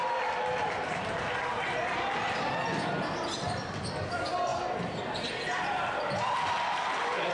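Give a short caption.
Basketball game sounds in a large, echoing gym: the ball bouncing on the hardwood floor and a steady chatter of crowd voices.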